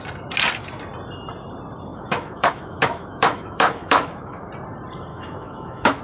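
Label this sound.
hammer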